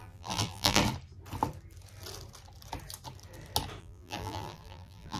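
Small plastic diamond-painting tools and a divider being handled in a plastic tray: irregular light clicks and knocks, with some crinkling of plastic packaging.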